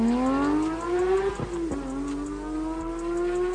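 Porsche 992 GT3's 4.0-litre flat-six, through an Fi Exhaust valved catback, accelerating hard away. The pitch climbs steeply, drops at an upshift about two seconds in, then climbs again. Just before the end the sound changes abruptly to a lower, steady engine note.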